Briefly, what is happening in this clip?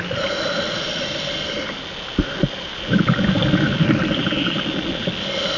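Scuba diver breathing through a regulator underwater.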